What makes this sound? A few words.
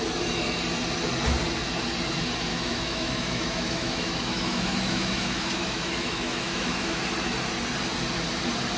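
furnace inducer motor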